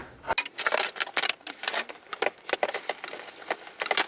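Quick, irregular clicking and clatter of a DeWalt trigger bar clamp being fitted and ratcheted tight to press a ball bearing onto an induction motor's rotor shaft through a length of pipe, with a couple of louder clicks near the end.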